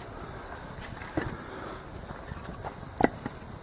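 Campfire under a cooking griddle, with a steady hiss and a few sharp wooden clicks and knocks as pieces of wood are handled on the rack, the loudest about three seconds in.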